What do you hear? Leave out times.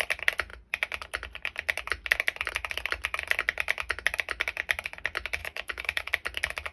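Typing on a Bakeneko65 mechanical keyboard with lubed Gateron Azure Dragon tactile switches and SA-profile keycaps.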